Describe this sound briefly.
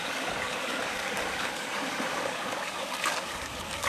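Shallow creek water running and trickling steadily.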